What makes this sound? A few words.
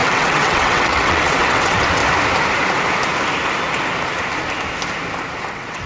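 applause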